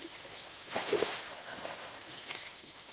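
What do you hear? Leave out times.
Water trickling and splashing as a hoop hand net and hands are worked through shallow water thick with water hyacinth, with crackly rustling of the weeds.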